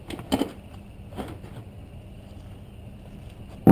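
Plastic rear fender of an ATV being pulled off and handled: a few light knocks and clatters in the first second and a half, then a loud clunk near the end as the fender is set down on concrete.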